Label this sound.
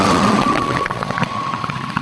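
aircraft engine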